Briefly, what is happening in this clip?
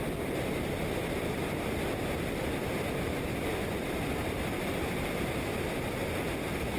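Helicopter in flight: a steady, loud rushing noise of engine and rotors that does not change.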